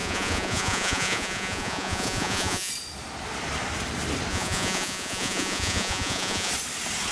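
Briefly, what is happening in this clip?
Freight cars of a South Shore Line train rolling past close by.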